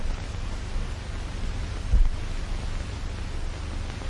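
Steady hiss and low rumble of an old film soundtrack, with two brief low thumps, one near the start and one about two seconds in.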